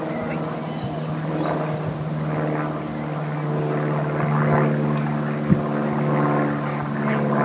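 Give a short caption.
A distant engine droning steadily, its pitch shifting slowly.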